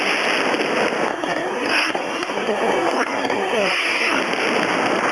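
Many fireworks going off at once: a dense, continuous crackle of pops and bangs with no pauses between them.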